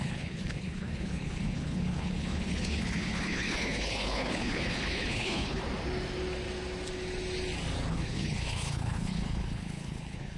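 Road traffic noise with a steady low rumble; a vehicle passes, swelling and fading, about three and a half to five and a half seconds in.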